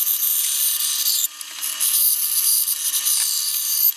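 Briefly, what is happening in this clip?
Band saw cutting a pallet-wood board along marked lines, a steady hissing cut broken by several short pauses between passes.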